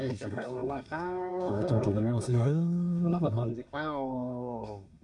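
A man talking in Hmong, stretching several vowels into long, held exclamations.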